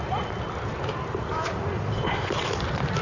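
A BMX bike rolling across concrete, faint under low outdoor background noise, with a few light clicks and distant voices.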